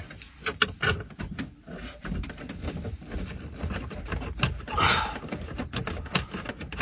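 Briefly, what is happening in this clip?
Irregular small clicks, knocks and scrapes of a hand working a fastener loose behind the plastic boot-side trim panel of a 2003 Volvo XC90, to free the rear light unit.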